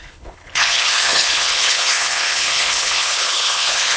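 An electric angle grinder with a cutoff wheel switches on about a second in. Its whine climbs quickly to full speed and then runs steadily as it cuts through the aluminum end windings of an AC fan motor's stator.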